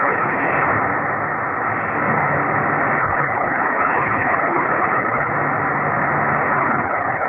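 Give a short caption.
Weak AM shortwave signal on 6210 kHz from a Belka-DX receiver: steady hiss and static with faint traces of the station's audio underneath.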